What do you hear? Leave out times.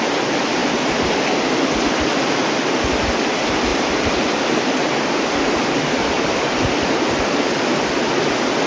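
Shallow river water rushing steadily over cobbles and rocks, a continuous even rush of the North Fork of the Virgin River.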